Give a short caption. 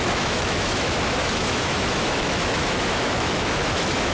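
Loud, steady rush of wind and motor noise from an RC SU-25 model jet in flight, picked up by a camera riding in its canopy and overloading the microphone.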